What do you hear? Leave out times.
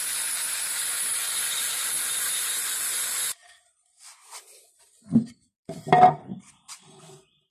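Electric angle grinder running under load, grinding out the fibrous inside of a hollowed kithul palm log.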